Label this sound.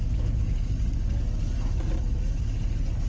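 boat engine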